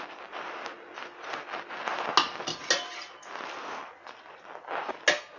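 Hands working flour dough in a stainless steel bowl: a soft, continuous scrubbing and rustling, broken by three sharp metal clinks of a ladle against the bowl, two close together around the middle and one near the end.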